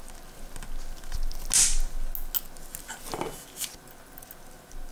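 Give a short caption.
Small metal watch movement parts being handled at the bench.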